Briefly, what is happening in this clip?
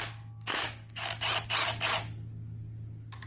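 Sharp clicks and knocks as gloved hands work at the high-pressure fuel pump and its fittings on a 1.6 L EcoBoost engine.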